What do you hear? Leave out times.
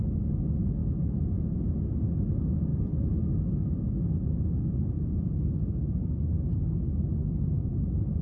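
Airbus A320-232's IAE V2500 turbofan engines at takeoff thrust, heard from the cabin beside the wing: a loud, steady roar through the takeoff roll, liftoff and initial climb.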